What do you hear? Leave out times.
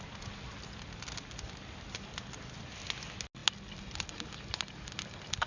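Charcoal fire crackling and popping under a whole pig roasting on a spit, with many irregular sharp pops.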